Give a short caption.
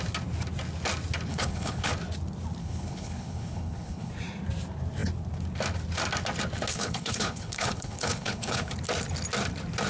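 Dog mouthing and pawing at a tennis ball wedged in a wire mesh fence.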